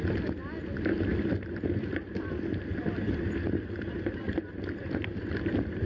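Steady low road-and-wind rumble from a moving ride, with scattered knocks and rattles through it.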